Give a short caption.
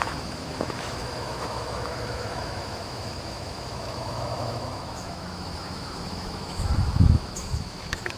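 Crickets trilling in a steady, high-pitched chorus.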